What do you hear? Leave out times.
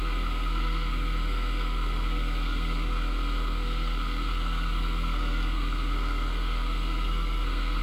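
Narrowboat's engine running steadily at low cruising speed: a constant low hum with an even drone above it, unchanging throughout.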